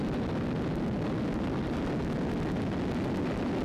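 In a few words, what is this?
wind noise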